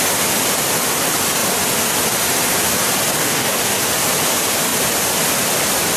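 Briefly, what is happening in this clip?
Waterfall and rocky river rapids running: a steady, unbroken rush of water.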